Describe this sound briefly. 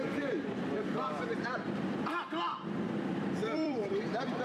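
Several men's voices talking and calling out over one another, unintelligible street chatter.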